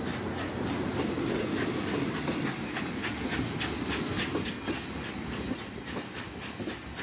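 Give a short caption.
Steam-hauled train rolling past at close range.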